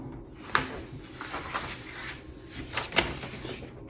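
Sheets of paper being handled on a tabletop: slid, lifted and laid down with a dry rustling, and two sharp taps, about a second in and about three seconds in.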